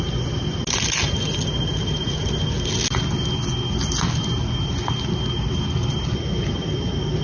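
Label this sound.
seaweed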